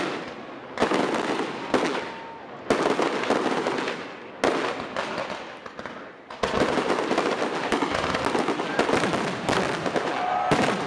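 Aerial fireworks display. Shells burst with a sharp bang about every two seconds, each followed by fading crackle. From about six seconds in they merge into a dense, continuous barrage of bangs and crackling, with a few thin whistles near the end.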